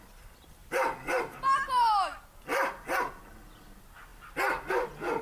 Psarskie village near Srem, railroad tracks - kids chasing hens
as soon as we showed up with the recorders, two kids ran out of the house, chasing their hens for fear we would steal or hurt the animals. the zoom recorders look quite scary, a bit like electroshock guns. both kids and the dog got really nervous.
Śrem, Poland, 8 April 2012, ~15:00